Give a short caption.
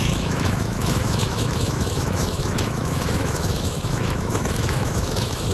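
Walk-behind wheeled string trimmer's small gas engine running steadily as its line cuts through tall grass.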